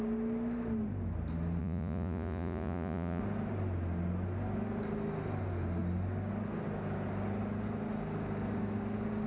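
Toyota Land Cruiser stuck in deep mud, its engine and winch running under load. A steady whine drops in pitch about a second in, then wavers up and down as the pull strains.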